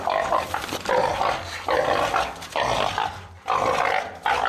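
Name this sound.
wild boar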